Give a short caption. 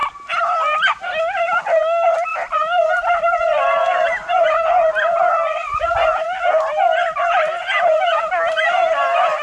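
A pack of beagles baying nonstop, several voices overlapping: hounds in full cry running a rabbit's scent trail.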